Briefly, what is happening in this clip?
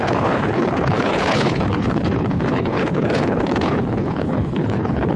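Loud wind rushing over the microphone mixed with the running noise of a fast-moving train, heard from its open doorway.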